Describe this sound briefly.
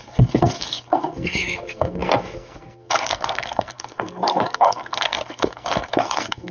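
Hands opening a trading-card box and pulling packs out: crackling wrapper and cardboard, with a quick run of sharp clicks and taps.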